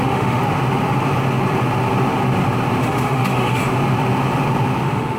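Pan of long beans and garlic boiling in water on the stove: a steady hiss with a low hum under it, and a few faint clicks near the middle.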